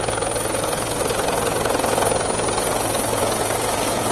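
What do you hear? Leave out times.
Bell 412 helicopter descending to land, its rotor beating and its turbines running with a steady high whine.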